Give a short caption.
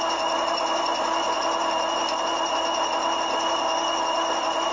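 Metal lathe running steadily at speed, a constant machine hum with a high whine over it.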